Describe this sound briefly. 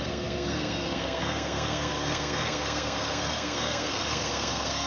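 Small gasoline engine of a home-made RC go-kart running steadily as the kart is driven slowly along.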